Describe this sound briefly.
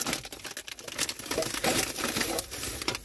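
Irregular small clicks, knocks and rustling as items are handled and put away inside a car, over a steady patter of rain on the car.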